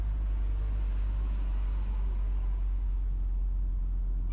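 Steady low engine and road rumble heard from inside a delivery van's cab, with tyre noise on a wet road.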